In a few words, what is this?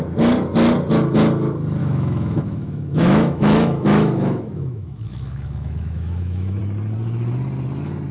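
car engine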